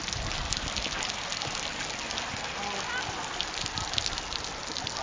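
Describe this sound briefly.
Outdoor ambience: a steady crackling hiss of many small ticks, with faint distant voices now and then.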